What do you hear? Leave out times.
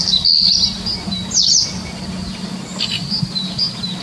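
White wagtail twittering.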